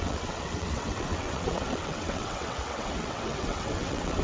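Strong wind buffeting the microphone with an uneven low rumble, over the steady rush of muddy river water pouring over a low rocky weir.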